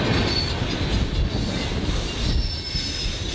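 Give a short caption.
A freight train's cars rolling past, steel wheels rumbling and clicking over the rails, with high-pitched wheel squeal that comes and goes.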